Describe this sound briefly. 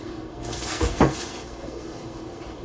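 A kitchen cupboard being opened and shut while a glass baking dish is taken out: a knock, a short scraping rush with two knocks, and later a low thump and a click.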